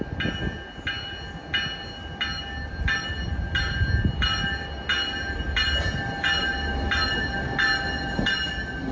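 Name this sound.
train bell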